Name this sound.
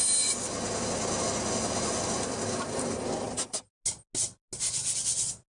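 bandsaw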